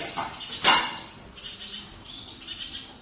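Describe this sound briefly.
Handling knocks.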